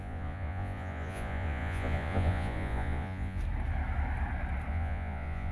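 Outdoor street ambience while walking: wind rumbling on the microphone under a rushing hiss that swells and fades about one and a half to four and a half seconds in.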